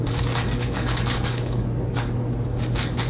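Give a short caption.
5x5 speed cube turned rapidly by hand, its plastic layers clicking and clacking in quick bursts separated by short pauses.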